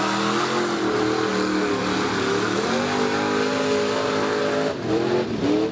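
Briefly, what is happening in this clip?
Mud-bog Jeep's engine at high revs as it plows through the mud pit.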